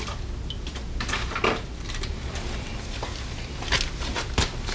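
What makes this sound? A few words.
handling noise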